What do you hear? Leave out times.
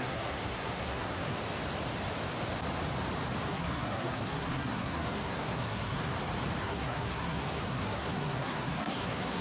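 Rainforest ambience.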